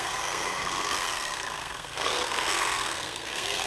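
Corded electric fillet knife running, its blades buzzing as they saw a blue catfish fillet off the rib cage, getting louder for a moment about two seconds in.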